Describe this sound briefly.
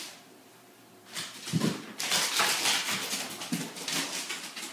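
A puppy scrabbling and pattering on a hardwood floor as she runs and plays with a stuffed toy.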